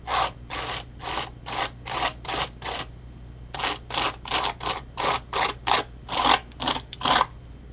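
Repeated scraping strokes of a tool dragging graphite texture paste across a grid stencil on canvas, about two or three strokes a second with a short pause about two and a half seconds in. A scratchy sound like nails on a chalkboard.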